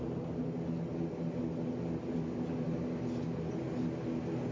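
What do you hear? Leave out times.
Cabin drone of an ATR 72-500 turboprop taxiing after landing: a steady engine and propeller hum made of several low tones over a rumble.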